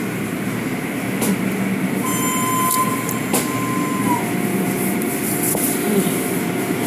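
Automatic tunnel car wash running: a steady noise of cloth brushes, water spray and motors working over a car. A faint steady tone sounds from about two seconds in and drops lower about halfway through. A few sharp clicks or knocks come through, the loudest about five and a half seconds in.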